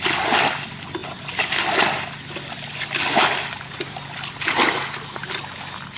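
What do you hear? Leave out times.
Water being bailed out of a shallow muddy pool with a bucket, draining it to get at the fish.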